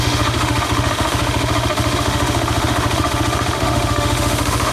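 Honda TRX450R ATV's single-cylinder four-stroke engine idling steadily right after being started, with a fast, even beat.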